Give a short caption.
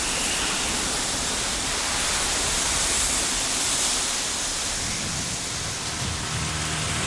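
Sandstorm wind blowing hard: a steady loud rush of wind-driven sand.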